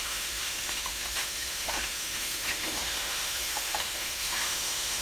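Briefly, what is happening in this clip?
A raw whole chicken being handled and rinsed in a bowl of water in a stainless steel sink.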